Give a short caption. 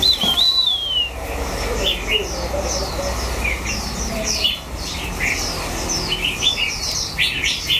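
Many caged songbirds chirping and calling together in short, overlapping chirps.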